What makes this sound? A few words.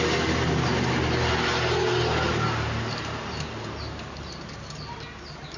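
vehicle engine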